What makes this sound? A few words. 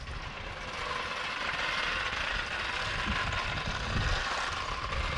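wind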